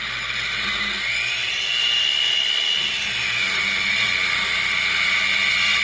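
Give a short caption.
Handheld circular saw ripping lengthwise along a 2x12 pine board: a steady high motor whine.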